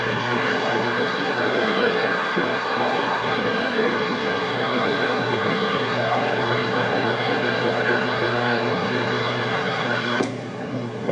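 Galaxy radio receiver putting out steady band static with faint, garbled distant voices under it, as the channel is left open between calls. The static cuts off suddenly about ten seconds in.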